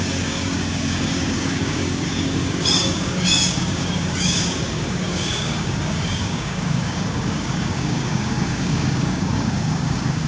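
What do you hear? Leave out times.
Steady low rumble with a hum underneath, like distant engines.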